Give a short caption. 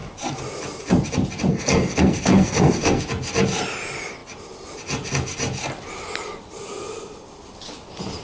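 Wood chisel paring and scraping thin shavings out of a hinge rebate in a wooden door frame, in short repeated rubbing strokes.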